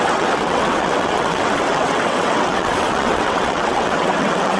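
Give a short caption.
Steady rush of a shallow mountain stream running over rocks.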